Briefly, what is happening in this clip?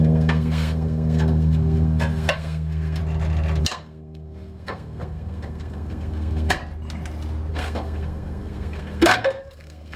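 Scattered metal clanks and knocks of tools and rusted exhaust pipe as a truck's old exhaust is worked loose and taken off, over a steady low hum.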